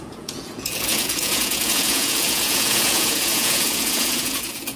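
Domestic sewing machine stitching a seam in cotton fabric: a soft start, then the needle runs fast from about a second in and slows to a stop near the end.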